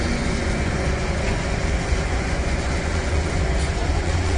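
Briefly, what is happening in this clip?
Mobile crane truck's engine running steadily under load with a deep rumble while it hoists a heavy armoured-car hull on chains; the crane is struggling with the weight.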